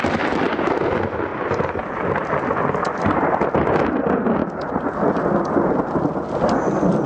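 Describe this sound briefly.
Steady patter of precipitation with scattered light ticks.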